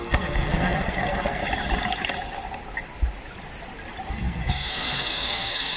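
Scuba diver breathing underwater through a regulator: bubbling rumbles of exhaled air, then a steady high hiss lasting about two seconds near the end.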